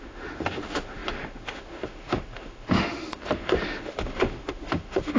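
Plastic seat side trim being tugged and pried by hand at its clip: irregular clicks and knocks of plastic, with a louder knock about two and a half seconds in and another near the end.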